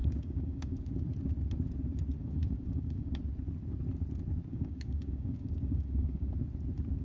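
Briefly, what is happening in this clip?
Wood fire burning in a brick fireplace: frequent sharp crackles and pops from the burning logs, irregularly spaced, over a steady low rumble.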